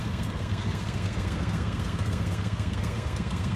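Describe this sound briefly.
Dirt bike engines idling steadily, with no revving.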